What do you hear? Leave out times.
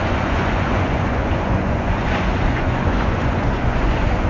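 Steady rush of wind and sea water, with a low rumble underneath and no distinct engine tone.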